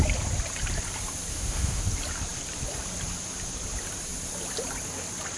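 Low, uneven rumble of wind on the microphone, with a few faint ticks.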